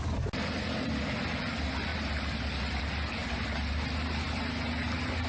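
Suzuki 4x4's engine running steadily at low revs over a steady hiss of stream water as it crawls over boulders.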